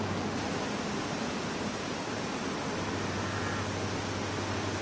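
Freight train cars rolling across a steel trestle bridge: a steady roar with a low, even drone underneath.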